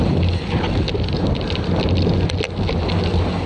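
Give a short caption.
Mountain bike descending fast on a dry dirt and gravel trail, heard from a handlebar-mounted camera: a steady rush of wind and tyre noise, with frequent clicks and knocks from stones and the bike rattling over bumps.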